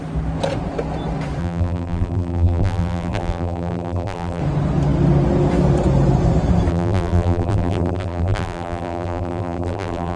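A steady low motor hum that swells between about three and a half and seven and a half seconds in, with scattered light clicks and knocks as a gas pump nozzle is handled and pushed into a car's filler neck.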